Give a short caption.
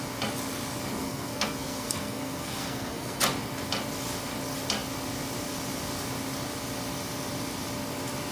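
Scattered light clicks and taps of a spatula on a nonstick griddle pan as a paratha is pressed and turned, over a steady kitchen hum.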